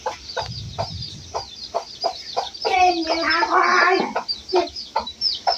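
Birds calling: short, evenly spaced clucks about three a second, with many high falling chirps over them. A louder call lasting over a second comes about three seconds in.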